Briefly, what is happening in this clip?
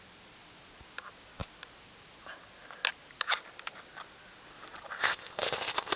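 A kitten playing up close against the camera: scattered light clicks and rustles.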